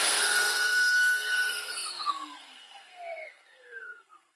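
A 12,000 rpm angle grinder fitted with a snail-shell (centrifugal) blower adapter runs at full speed, very strong, with a high whine over a rush of air. About two seconds in it is switched off, and the whine falls steadily in pitch and fades as the grinder and impeller spin down.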